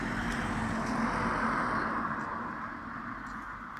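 A car passing along the street, its tyre and engine noise swelling to a peak about one and a half seconds in, then fading away.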